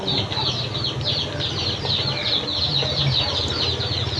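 Birds chirping: a steady run of short, high, down-sliding peeps, about four or five a second, over a low steady hum.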